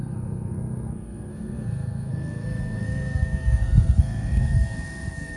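Radio-controlled Blitzwork Cessna 182 model plane flying overhead: a steady motor-and-propeller whine whose pitch rises slowly. Low buffeting on the microphone swells about three to five seconds in and is the loudest part.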